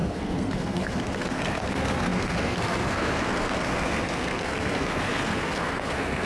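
Arena crowd applauding: dense clapping that swells about one and a half seconds in and eases off near the end.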